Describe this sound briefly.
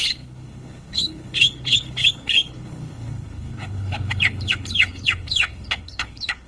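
Javan myna (jalak kebo) singing in full voice: long runs of rapid, repeated sharp chattering notes and whistles.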